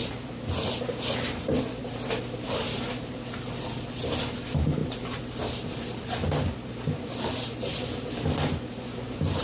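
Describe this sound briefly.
Hand mixing flour and water into dough in a stainless steel mixing bowl: irregular knocks and taps as the hand and bowl bump about, with soft rubbing swishes from the dough and flour.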